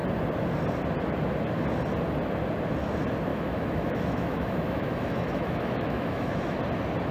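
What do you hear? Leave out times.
Norfolk Southern freight train rolling across a steel railroad trestle: a steady low rumble of the cars passing, with no horn or sudden noises.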